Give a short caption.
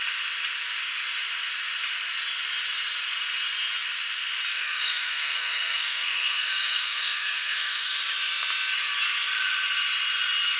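Arm-mounted marble polishing machine, its spinning pad grinding over a wet Ziarat marble slab as a steady, hissing scrape.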